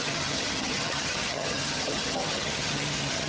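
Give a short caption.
Chicken pieces and spices frying in oil in a pot, a steady sizzle, with a wooden spatula stirring and knocking lightly against the pan now and then.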